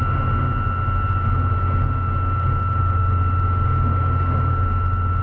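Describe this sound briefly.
A steady high whistle from a curved LED light bar catching the wind at highway speed, sounding like a jet, heard inside the cab over the low, even drone of a Dodge pickup's Cummins inline-six turbo-diesel and its road noise.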